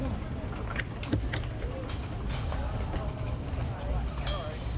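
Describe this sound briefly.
Steady low rumble of wind and road noise on a GoPro camera rolling in a slow-moving pack of road cyclists. Background voices of riders and onlookers talk over it, and scattered sharp clicks come from the bikes.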